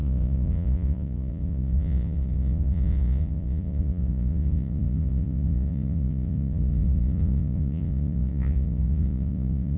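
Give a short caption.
Jet airliner heard from inside the cabin just after touchdown.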